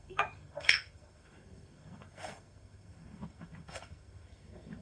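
A few short clinks and taps from small objects being handled, irregularly spaced, with the loudest about a second in.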